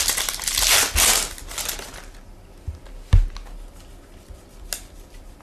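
Foil wrapper of a Panini Prizm trading-card pack being torn open and crinkled for about two and a half seconds, followed by a couple of sharp taps as the cards are pulled out and handled.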